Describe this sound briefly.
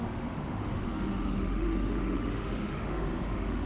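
City road traffic running steadily as cars pass on rain-wet roads.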